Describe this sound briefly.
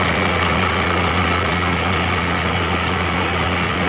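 Electric stand mixer running steadily at low speed, beating sponge-cake batter as flour is added: an even motor hum.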